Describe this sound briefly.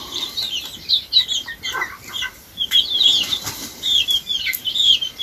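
A flock of young chickens peeping faintly and continuously, many short high calls overlapping, with an occasional lower cluck and a few sharp clicks.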